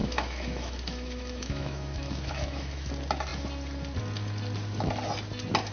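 A thick masala gravy sizzling in a hot non-stick frying pan while a metal spoon stirs and scrapes through it, with a few sharper scrapes against the pan.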